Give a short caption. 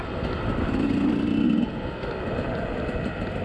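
Dirt bike engine ridden on and off the throttle, swelling in several loud stretches and dropping back between them, over a constant rumble and rattle of the bike moving over rough ground.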